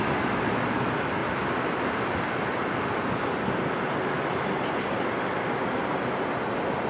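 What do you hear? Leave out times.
Distant roar of a Boeing 737-900ER's two CFM56-7B turbofan engines at takeoff thrust as the jet lifts off and climbs, a steady even rush that fades slightly.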